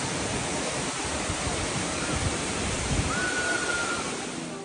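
Waterfall plunging into a pool: a steady, loud rush of falling water that eases off slightly near the end.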